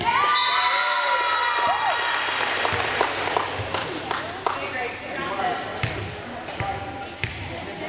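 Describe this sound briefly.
Volleyball rally: the ball slapping off players' hands and thudding on the floor, with players and spectators shouting and cheering.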